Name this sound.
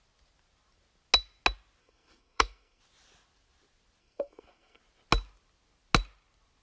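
hand saw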